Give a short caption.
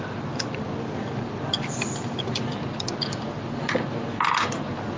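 Scattered light clicks and small metallic taps as a cleaning tool works among the steel burrs of a Mahlkönig EK43 coffee grinder, which is switched off.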